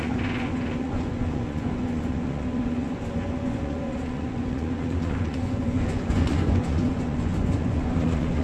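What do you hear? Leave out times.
Tram T8K-503 running along its line: a steady rumble of wheels on rails under a constant hum, with a few clicks and knocks along the way.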